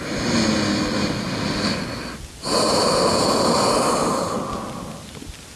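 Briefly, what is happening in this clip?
A woman's faint, slow breathing.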